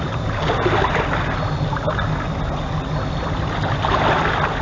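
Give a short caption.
River water lapping and splashing against the rocks of the bank, swelling a few times, over a steady low rumble.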